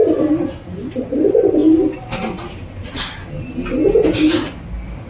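Domestic racing pigeons cooing: three low coos, each about a second long.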